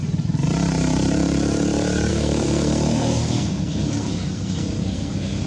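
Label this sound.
engine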